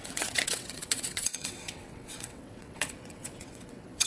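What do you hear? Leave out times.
Scattered light clicks and metallic clatter of a tape measure, a marker and a length of EMT metal conduit being handled.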